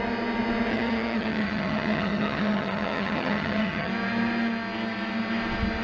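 DJI F550 hexacopter's six electric motors and propellers whining steadily, heard up close from a camera mounted on the craft. The pitch dips and rises briefly near the end as the throttle changes.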